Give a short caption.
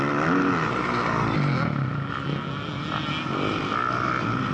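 Motocross dirt bike engines running around the track, their pitch rising and falling again and again as riders rev and shift. A steady high whine runs underneath throughout.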